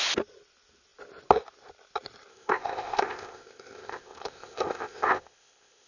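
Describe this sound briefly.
A small waterfall splashing steadily into a forest stream pool.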